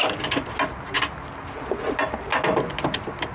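Impact wrench with a 17 mm socket on an extension, removing a transmission mount bolt; its run stops abruptly a fraction of half a second in. Scattered light metallic clicks and knocks follow as the tool and socket are handled.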